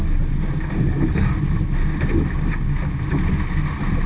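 Wind buffeting the microphone over open water, a steady low rumble, with one sharp click near the end.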